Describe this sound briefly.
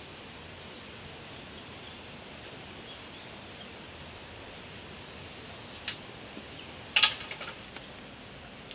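A few sharp knocks and scuffs from rubber boots and gear on rock as a person climbs over boulders.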